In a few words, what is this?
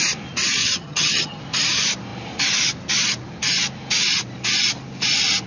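spray paint can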